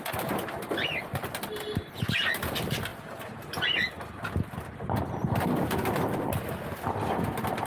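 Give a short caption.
Budgerigars bathing at a water bowl: bursts of wing-fluttering and splashing, with about four short chirps spread through.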